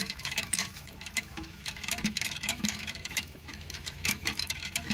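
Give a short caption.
Water running from a plastic pipe and splashing onto fruit in a clay bowl as the fruit is washed by hand.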